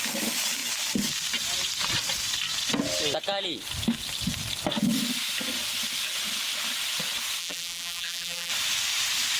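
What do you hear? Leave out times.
Sliced onions, tomatoes and green chillies sizzling as they fry in hot oil in a large aluminium pot, with a metal spatula scraping and knocking against the pot as they are stirred.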